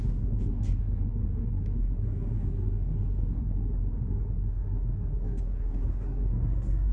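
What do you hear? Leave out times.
Mitsubishi Fuso Canter's 3.9-litre turbo diesel idling steadily, heard from inside the cab, its low hum shifting slightly in pitch a few times.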